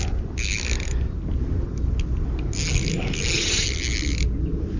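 Spinning reel whirring in four short spurts, with a gap of about a second and a half in the middle, as line is cranked in against a hooked bass.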